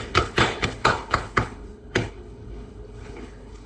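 Hands slapping chapati dough back and forth between the palms to flatten it, a quick even rhythm of about four slaps a second that stops about halfway through, with one last slap about two seconds in.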